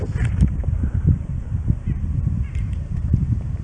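Wind buffeting the microphone: an uneven low rumble that rises and falls in gusts, with a couple of faint clicks about half a second in.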